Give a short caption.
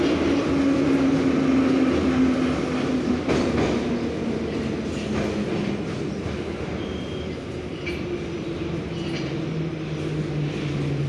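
Inside a 1970s Em-type metro car slowing into a station: a steady rumble of wheels on rail with occasional knocks, under a whine that falls steadily in pitch as the train brakes.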